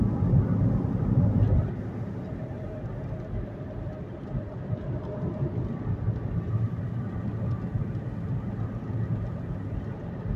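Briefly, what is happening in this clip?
Car cabin noise while driving.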